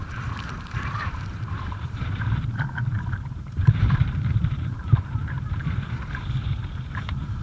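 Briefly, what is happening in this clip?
Gusting wind buffeting the microphone.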